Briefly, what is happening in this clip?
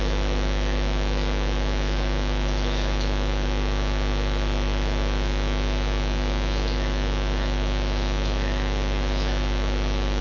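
Steady electrical mains hum, with a few faint scattered ticks.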